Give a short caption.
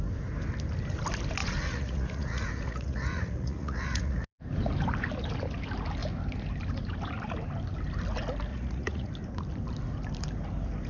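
Water sloshing and trickling around a small boat as crab traps are checked, over a steady low rumble, with scattered small knocks and splashes.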